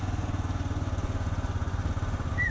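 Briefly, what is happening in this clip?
Farm motorbike engine running steadily at low speed with an even pulsing hum.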